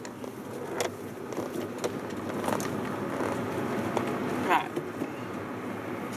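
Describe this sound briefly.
Cabin sound of a 2000 Toyota Yaris SR's 1.3-litre VVT-i four-cylinder engine and its tyres on the road as the car pulls away and gathers speed, growing steadily louder.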